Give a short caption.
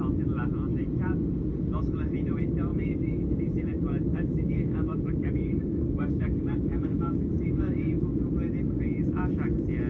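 Steady cabin noise of a Boeing 737 airliner in flight: a constant low rumble of the engines and rushing air heard from inside the cabin, with faint passenger chatter underneath.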